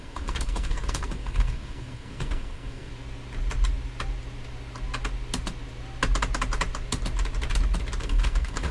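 Typing on a computer keyboard: irregular runs of key clicks, sparser about halfway through and coming thick and fast in the last few seconds.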